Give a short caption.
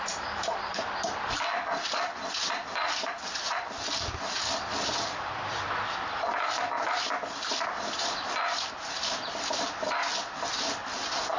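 Garlic cloves being crushed and ground on a flat stone grinding slab (shil) with a hand-held stone roller (nora): a run of irregular knocks and crunching, scraping strokes of stone on stone.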